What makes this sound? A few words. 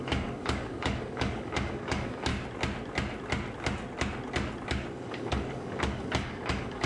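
power hammer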